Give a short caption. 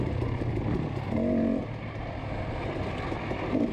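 Off-road dirt bike engine under load, its revs rising and falling with the throttle in short bursts.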